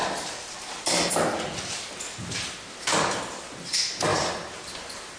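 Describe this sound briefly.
Sharp knocks of steel-tip darts on a bristle dartboard.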